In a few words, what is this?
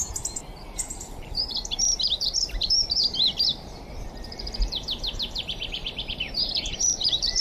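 songbird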